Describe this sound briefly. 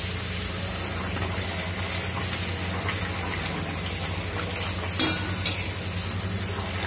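Pathir peni dough deep-frying over low heat in oil in a steel kadai: a steady sizzle, with a few light clicks of a wire-mesh skimmer against the pan.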